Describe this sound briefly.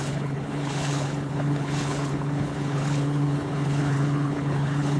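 A boat's motor runs steadily while under way, with wind and water rushing past.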